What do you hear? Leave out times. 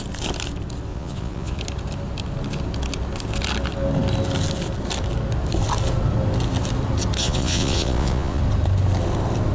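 Paper and plastic wrapping crinkling and tearing in short, irregular crackles as a wrapped kitchen-knife blade is unwrapped by hand.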